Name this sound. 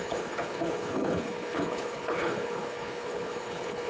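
cat claws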